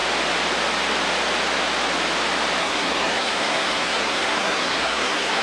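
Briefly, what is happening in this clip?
Buttermilk Falls cascading in full flow over its stepped rock ledges, swollen after days of rain: a steady, even rush of falling water.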